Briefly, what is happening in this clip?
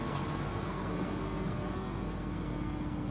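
Diesel engine of a RoGator RG1300 self-propelled sprayer idling steadily.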